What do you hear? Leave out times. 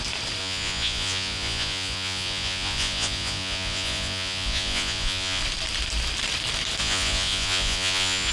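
Acorns dropping from oak trees onto the leaf-covered forest floor: many scattered small ticks and taps that sound like rain.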